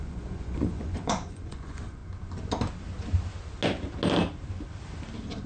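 Small plywood bars and metal hardware being handled on a work table: a few scattered light knocks and clicks, the two loudest close together about three and a half seconds in.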